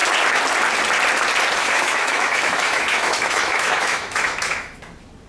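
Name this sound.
audience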